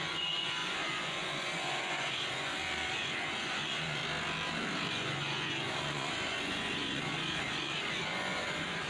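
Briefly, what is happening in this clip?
Electric pet hair clipper running steadily as its blade cuts through a shih-tzu's coat, the hum shifting a little in strength as the clipper moves through the fur.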